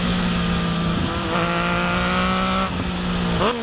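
Yamaha MT-09's three-cylinder engine running hard at high revs under heavy wind rush on the microphone. Near the end the revs drop, then climb sharply.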